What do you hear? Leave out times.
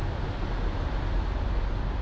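Steady road and tyre noise of a Nissan Serena minivan driving along an expressway, mostly a low rumble.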